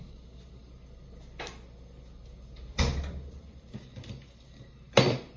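Kitchen handling sounds: a few separate sharp knocks and clatters as containers and utensils are put down and moved. The loudest two come close together about four and a half seconds in.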